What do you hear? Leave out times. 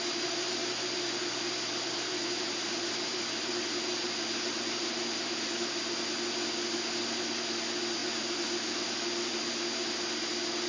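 Cockpit noise of an Extra 300L aerobatic plane in steady flight: its Lycoming six-cylinder engine and propeller drone at a constant pitch under a rush of air, with a few steady whining tones on top.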